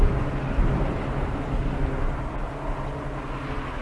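PZL-130 Orlik trainer's turboprop engine and propeller droning steadily as the aircraft passes low on approach to land, a little louder in the first second and easing slightly after.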